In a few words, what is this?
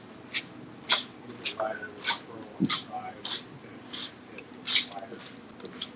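stir stick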